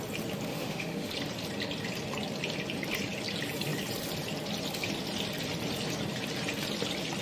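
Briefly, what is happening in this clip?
Peeled baby potatoes deep-frying in hot oil.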